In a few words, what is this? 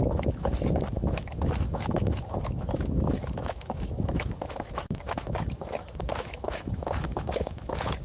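footsteps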